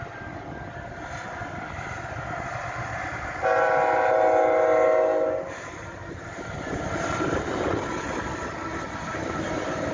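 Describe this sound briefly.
Norfolk Southern diesel freight locomotives' multi-note air horn sounding three blasts.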